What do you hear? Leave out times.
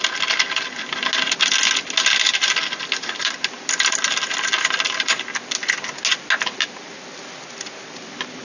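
Combination wrenches, bolts and aluminium plates clinking and knocking on a workbench as the pieces are handled and set down, in irregular bursts with quiet gaps and a few sharp single knocks.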